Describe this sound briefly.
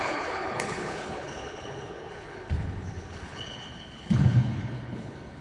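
Badminton doubles rally on a sprung wooden court: sharp racket strikes on the shuttlecock, brief shoe squeaks and footfalls, echoing in a large hall. A few heavier thuds of landing feet stand out.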